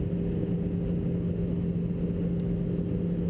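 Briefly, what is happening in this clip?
Steady cabin noise of a twin-engine jet airliner on approach, heard inside the cabin beside the engine: an even rush of air under a constant low hum.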